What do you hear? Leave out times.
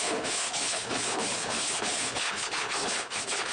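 Sanding of hardened body filler on a steel wagon body panel: a loud, dense, scratchy rubbing made of rapid strokes.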